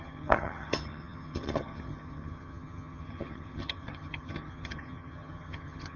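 Scattered metal clinks and light ticks from a wrench and socket working on the bolts of a wire-rope combination clamp and thimble as they are tightened: a few sharp clicks early on, then a quick run of small ticks about three and a half seconds in, over a steady low hum.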